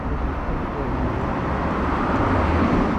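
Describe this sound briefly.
Outdoor street ambience with traffic noise.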